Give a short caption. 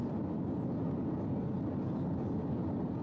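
Inside the cabin of an airliner on its landing roll.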